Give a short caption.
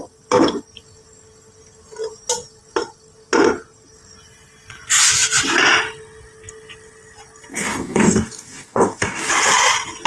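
A non-stick frying pan being handled, with a spatula knocking and scraping against it in scattered sharp strikes.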